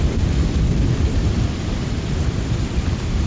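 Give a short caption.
Steady rain with rolling thunder.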